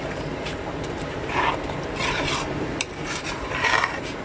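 Metal spoon stirring a thick chickpea and chicken gravy in a metal pot. It scrapes against the pot in three strokes, about one and a half, two and a quarter, and three and a half seconds in.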